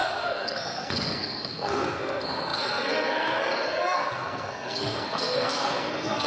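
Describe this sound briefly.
Indoor basketball game: voices calling out over a basketball bouncing on the hardwood court, echoing in the hall.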